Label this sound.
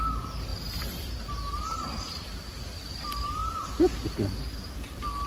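bird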